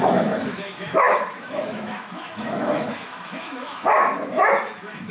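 Labradoodles barking while play-fighting: four short, sharp barks, the last two close together near the end.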